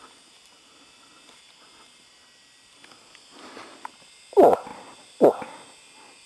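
Moose grunts: three loud, short grunts about a second apart, each dropping in pitch, after a fainter one around three and a half seconds in.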